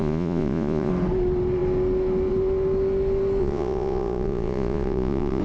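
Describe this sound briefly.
Benelli TNT600's 600 cc inline-four engine running at steady cruising revs under way, heard from the rider's position over low wind noise.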